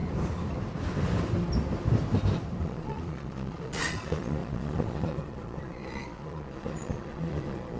Sound effects > Vehicles
Train Passing Over Bridge
A train passes over a bridge. Captured from below.
bridge, railcar, railroad, railway, train, viaduct